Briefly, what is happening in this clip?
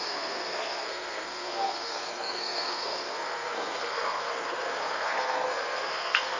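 Insects shrilling in a steady, unbroken high-pitched drone.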